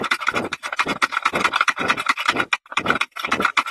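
Water pump pliers working the back nut off a toilet siphon's tail under the cistern: a quick run of faint clicks and scrapes, many a second, with a short lull about two and a half seconds in.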